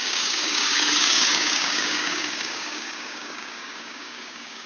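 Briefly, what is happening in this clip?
Bachmann HO-scale 4-4-0 'General' model locomotive with a three-pole motor running fast around a loop of track, its motor hum and wheels on the rails as one steady running noise.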